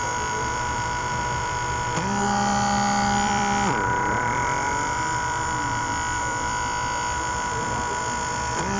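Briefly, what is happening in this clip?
Small electric suction motor of a handheld vacuum blackhead remover running with a steady hum while held against the skin.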